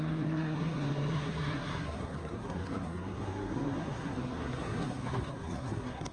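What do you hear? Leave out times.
A vehicle on the move, heard from inside the cab.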